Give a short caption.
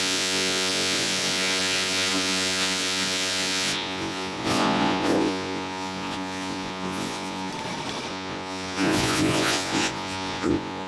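Food-processing machinery on a fried-rice production line.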